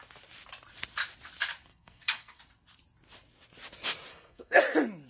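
Irregular clicks and rustles of cookware pieces and their packaging being handled while unpacking a box. About five seconds in, a short, loud voice-like sound falls in pitch.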